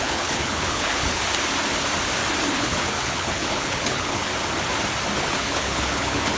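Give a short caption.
Steady heavy rain falling on corrugated metal roofs, with a low rumble that swells and fades at times.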